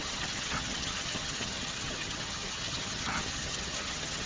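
Eggs, tomatoes and mushrooms sizzling steadily in oil in a frying pan, with one brief knock about three seconds in.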